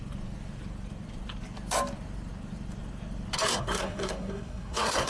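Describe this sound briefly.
Clicks and clatter of a bowl of soba being pulled out through a hot-food vending machine's metal delivery hatch.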